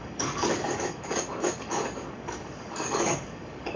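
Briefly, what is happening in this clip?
Metal hand tools clinking and rattling in irregular knocks and clinks, as someone rummages through a set of wrenches or sockets for the right size.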